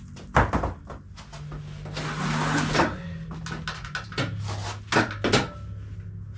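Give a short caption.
Gym equipment being handled: several sharp knocks and thuds.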